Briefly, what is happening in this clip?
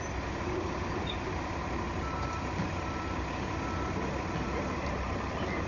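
Nova Bus LFS city bus running at a stop.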